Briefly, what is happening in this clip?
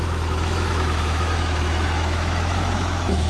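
Hydra mobile crane's diesel engine running, its speed rising and falling several times.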